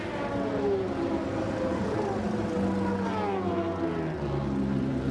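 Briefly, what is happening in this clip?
A pack of racing go-karts running together, several small engines heard at once, their pitches gliding down in long slides as the karts go past and away.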